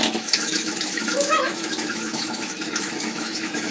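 Tap water running steadily into a sink while a child washes his hands under it.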